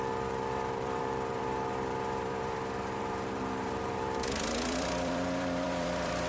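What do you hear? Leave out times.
Petrol engine of a Hecht 6642 wood chipper running steadily.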